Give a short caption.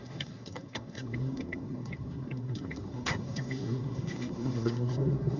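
Car driving, with engine and road noise heard from inside the cabin.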